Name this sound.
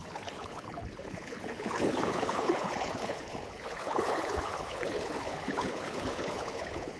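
waves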